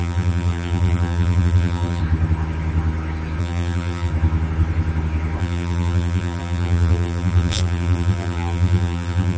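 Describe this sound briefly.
Steady low hum.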